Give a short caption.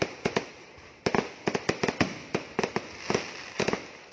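Fireworks going off in a rapid, unbroken barrage.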